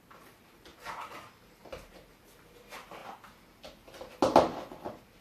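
Black stiletto high heels on a wooden floor: soft knocks and rustles as they are slipped off, then a sharper knock about four and a half seconds in as the pair is set down.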